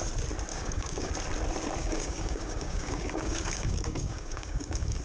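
Mountain bike riding fast down a dirt singletrack: tyres rolling over the dirt, with scattered clicks and knocks from the bike rattling over bumps.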